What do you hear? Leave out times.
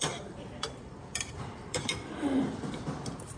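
Irregular light clicks and clinks of spoons and chopsticks against dishes during a meal.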